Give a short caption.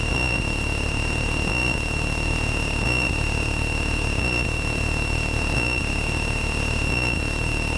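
Cessna 162 cockpit audio as heard through the intercom.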